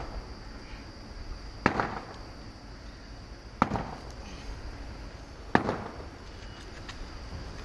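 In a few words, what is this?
sledgehammer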